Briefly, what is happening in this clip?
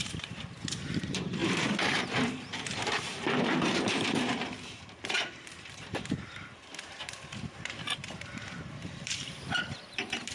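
Irregular knocks, taps and clatter of sheet metal being handled, clamped and fitted against a garden cart's metal tub, with hand tools set down and picked up.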